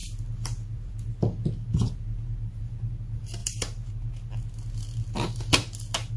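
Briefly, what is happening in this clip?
A clear lace-edged sticker being handled with plastic tweezers: a scatter of small crisp clicks and crinkles as it is lifted and pressed onto paper.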